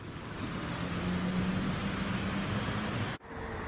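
Cars in a drive-through lane: a steady rush of traffic noise with a low, even engine hum through the middle. It breaks off at a sudden cut near the end, after which a higher steady hum continues.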